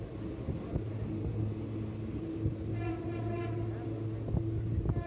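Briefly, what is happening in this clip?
Passenger train running at speed, with a steady rumble of wheels on the rails and wind at an open door.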